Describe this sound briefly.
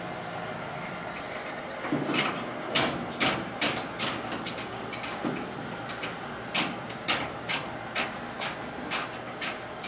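Gas grill with its rotisserie turning: sharp clicks over a steady low hiss.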